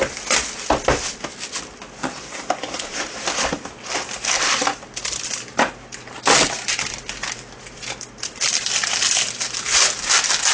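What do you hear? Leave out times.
Foil wrappers of Panini Prizm football card packs crinkling and tearing as the packs are pulled from the box and ripped open by hand.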